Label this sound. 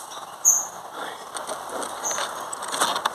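rustling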